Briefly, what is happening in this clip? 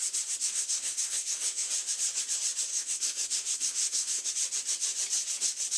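Hand sanding with 80-grit sandpaper on a paint-stick sanding board, rasping back and forth in rapid strokes over fiberglass filler on a car door. It is loud enough to drown out speech.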